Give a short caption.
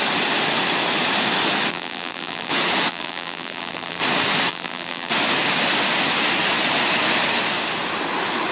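Water pouring down a waterfall over rocks, a steady rushing noise, giving way to a creek running over rocks.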